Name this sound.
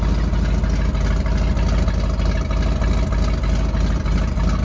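truck engine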